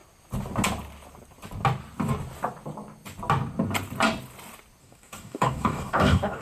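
Oil palm fruit bunches thrown into a steel tractor trailer, landing with heavy thuds and metallic knocks in about four bursts.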